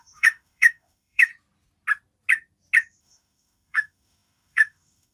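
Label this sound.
bulbul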